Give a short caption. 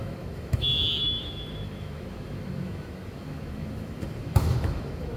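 Volleyball play on a hard indoor court.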